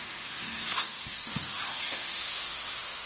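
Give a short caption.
Chicken feet, meatballs and sausage in spice paste sizzling in a stainless steel wok while a metal spatula stirs them, scraping and knocking against the pan again and again.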